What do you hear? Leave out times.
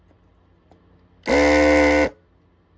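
Hakko desoldering gun's vacuum pump running in two short bursts as it sucks molten solder off the display's pins.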